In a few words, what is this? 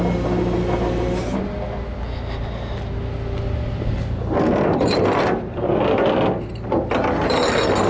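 tow rigging hardware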